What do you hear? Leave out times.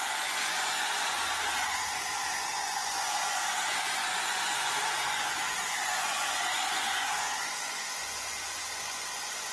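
Small handheld mini hair dryer running continuously, blowing wet acrylic paint outward across a canvas.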